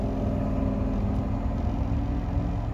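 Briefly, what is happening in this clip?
Road traffic heard from inside a car waiting at an intersection: a steady low engine and traffic rumble, muffled by the cabin, as cars drive across the junction.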